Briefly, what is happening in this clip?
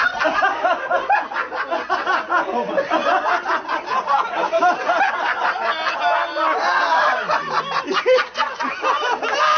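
A group of men laughing together.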